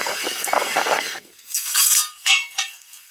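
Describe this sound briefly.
Steel clinking and clanking as a cut steel plate and a gas cylinder are moved and set down.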